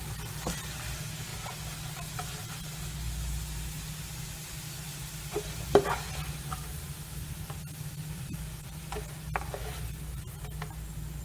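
Potato wedges sizzling in shallow oil in a frying pan, with a few sharp clacks of a spatula against the pan as pieces are turned and lifted out; the loudest clack comes about five and a half seconds in.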